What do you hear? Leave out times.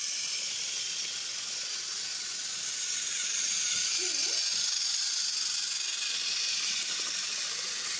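Small electric motor of a battery-powered toy train whirring steadily as it runs, a loud, high-pitched buzz.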